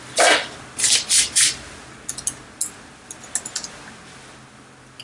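Computer keyboard keys clicking as a colour code is typed: a few louder key strikes in the first couple of seconds, then a run of lighter, quicker taps.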